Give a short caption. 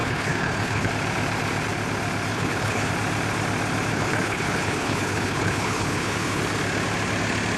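Powertrac 439 Plus tractor's three-cylinder diesel engine running steadily under load as it drives a wheat thresher, with the thresher's dense mechanical whir and a steady high whine over the engine.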